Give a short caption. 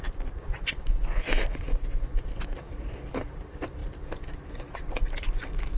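Crispy fried chicken being bitten and chewed, loud and close, the battered coating crunching in many sharp, irregular crackles.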